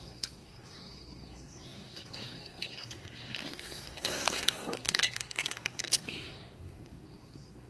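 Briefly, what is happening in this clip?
Eating sounds: spoons clinking on ceramic plates and cooked crayfish shells cracking as they are broken open by hand.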